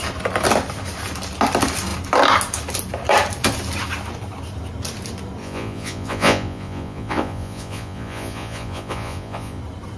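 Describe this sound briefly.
Kitchen utensils and dishes being handled: scattered clicks, taps and clinks at irregular intervals.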